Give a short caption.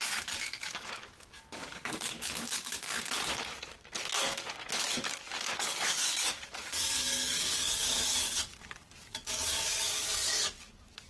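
Knife blade slicing through the taut screen-printing mesh along the inside of an aluminum frame, in many short strokes.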